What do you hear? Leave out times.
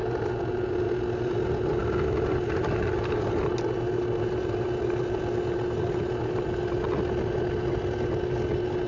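Benchtop drill press running with a small end mill cutting a slot in the cover of an ABS brake control module as it is guided by hand along the cutter: a steady motor hum, with scattered light ticks of the cutter chipping the cover.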